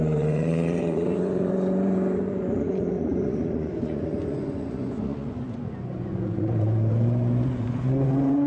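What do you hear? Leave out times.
McLaren 3.8-litre twin-turbo V8 running at low revs as the car rolls past and pulls away.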